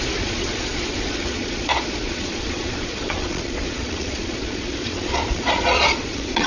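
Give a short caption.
Chopped onions, garlic and green chillies sizzling in oil in a metal pan as they are sautéed, with a slotted metal spatula scraping and clicking against the pan.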